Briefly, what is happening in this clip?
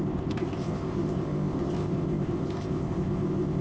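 Steady hum of a car's air conditioning and idling engine, heard inside the cabin, with a few faint clicks.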